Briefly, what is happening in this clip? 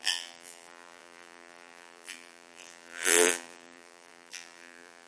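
Metal spoon clinking and scraping against a ceramic bowl of nurungji (scorched-rice porridge) while eating: scattered light clicks, with a few longer scrapes.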